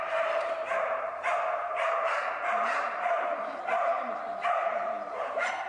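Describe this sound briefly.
A dog barking over and over, almost without pause.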